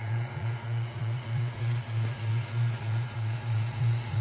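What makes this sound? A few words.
magnetron rig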